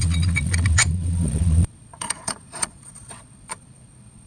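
Small metal hardware clinking as a bolt and washer go through a steel mounting bracket, over a steady low rumble. The rumble cuts off suddenly about two seconds in, leaving scattered light metallic clicks of bolt, nut and bracket being handled.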